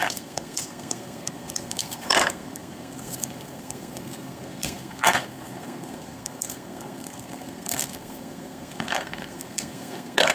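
Small plastic parts of a Bandai G-Frame Gundam figure being handled and pressed together: a string of sharp, irregular plastic clicks and snaps, the loudest about two and a half and five seconds in.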